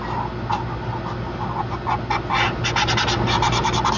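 Marker scratching on paper in short colouring strokes. The strokes are scattered at first and become quick and dense about two-thirds of the way in, over a steady low hum.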